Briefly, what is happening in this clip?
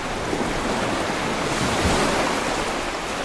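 Ocean waves breaking on rocks.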